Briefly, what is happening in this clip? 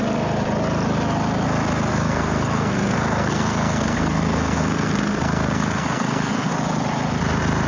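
Craftsman riding mower's engine running steadily under way, at an even speed and load. The engine runs with a cleaned carburetor and its fuel pump bypassed.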